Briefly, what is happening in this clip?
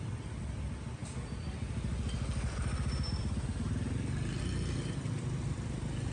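Motorbike engines and street traffic.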